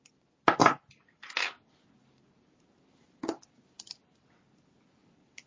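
Chain nose pliers and small metal jewelry findings (jump ring and end cap) clicking and tapping against each other: a few sharp, separate clicks, the loudest a quick double click about a second in.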